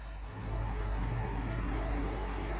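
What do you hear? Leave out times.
Scania R560's V8 diesel engine, loud, pulling a trailer at low speed and accelerating, its pitch rising and falling with the throttle. The sound changes abruptly a few times between shots.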